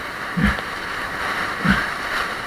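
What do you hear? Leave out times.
Whitewater rapids rushing around an inflatable raft.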